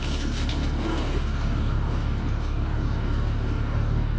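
A fire truck's engine running steadily to drive its water pump, under the hiss of water spraying from a fire hose.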